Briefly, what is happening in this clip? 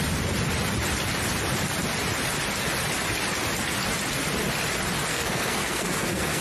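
Heavy rain pouring steadily.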